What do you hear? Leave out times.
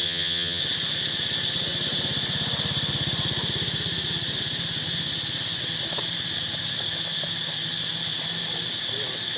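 Steady chorus of insects, a continuous high-pitched drone that holds level throughout.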